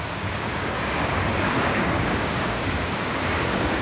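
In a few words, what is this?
ocean waves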